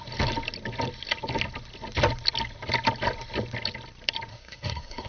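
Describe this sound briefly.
Choppy water slapping and splashing against a plastic sit-on-top kayak hull, with many irregular knocks over a heavy low rumble of wind on the microphone.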